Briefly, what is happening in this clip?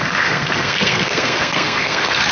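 Small sea waves lapping and washing among shoreline rocks, with water trickling, swelling louder a few times, and a few sharp clicks.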